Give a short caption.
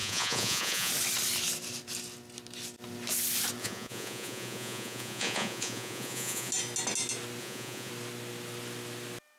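A hide of chap leather being handled, flopped and slid across a cutting table, with rustling and clattering over a steady low hum.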